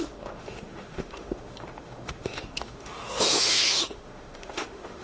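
Close-up wet eating sounds from soft pork brain in chili oil: small smacking clicks of chewing, then a loud slurp lasting under a second, about three and a half seconds in, as a piece is sucked off the chopsticks.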